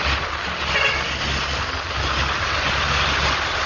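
Traffic noise heard from a moving vehicle on a main road: a steady rush of road and wind noise over a low engine rumble.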